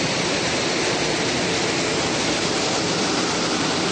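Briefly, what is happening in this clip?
River water rushing over rocks and small rapids: a steady, even hiss of flowing water.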